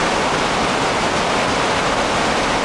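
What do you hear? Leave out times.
Rushing white water of a rainforest creek cascading over boulders, a steady loud rush.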